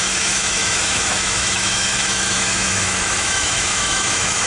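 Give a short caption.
Steady mechanical hum and hiss of running machinery.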